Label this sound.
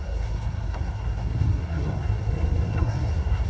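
jeep engine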